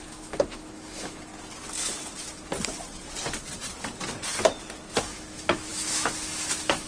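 Footsteps on wooden stairs and deck boards, with uneven knocks about one or two a second, over a faint steady hum.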